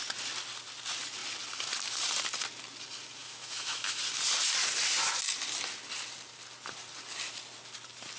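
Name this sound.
sewing machine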